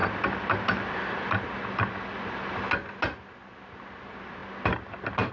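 Sharp metal clicks and clacks from 4L80E transmission parts being fitted and turned by hand on the output shaft as a ring is seated in its drum: a quick run of clicks in the first second, then scattered ones, over a faint steady hum.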